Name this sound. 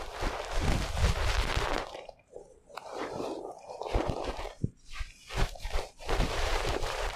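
ear pick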